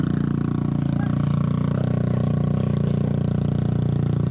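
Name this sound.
motorcycle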